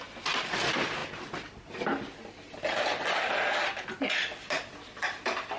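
Handling noise: sharp clicks and knocks mixed with bursts of rustling, as a plastic pushchair cup holder and a paper instruction sheet are handled. The rustling is thickest about three to four and a half seconds in.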